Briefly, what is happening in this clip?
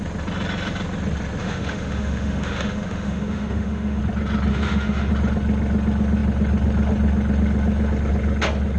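Tractor engine running steadily at a low hum, towing a loaded dirt wagon.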